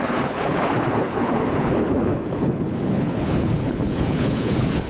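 Thunder from a supercell thunderstorm rumbling on without a break, with strong wind gusting across the microphone.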